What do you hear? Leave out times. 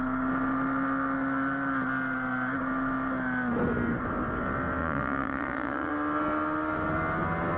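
Onboard sound of a Kawasaki sport bike's engine at full throttle on track: the note holds steady.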